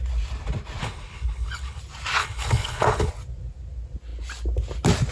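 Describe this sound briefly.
Handling noise from a stack of large books being shifted and set down by hand: soft rustles and a few light knocks.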